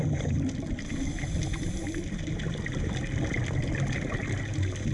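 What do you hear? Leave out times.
Underwater sound of a scuba dive: a steady low water rumble.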